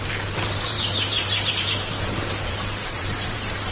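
Plastic wrapping on a rolled carpet crinkling and rustling as it is handled and cut open with scissors, with a sharp snip of the scissors near the end.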